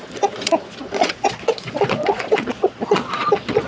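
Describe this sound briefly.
A flock of chickens clucking in rapid runs of calls. A few dull knocks come now and then.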